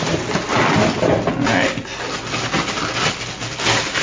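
Rustling and crinkling of plastic wrapping and a fabric tool bag as a bagged power tool is pulled out and handled, with a couple of louder rustles in the first two seconds.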